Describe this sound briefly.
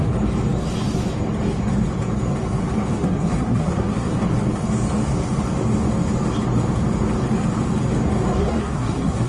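An SLM Re 420 electric locomotive running at speed, heard from its driver's cab: a steady rumble of wheels and running gear on the track.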